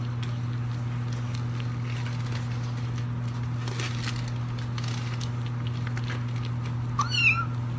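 A kitten gives one short meow near the end, rising then falling in pitch. Under it, faint small clicks of kittens chewing chicken and padding on a wooden floor, over a steady low hum.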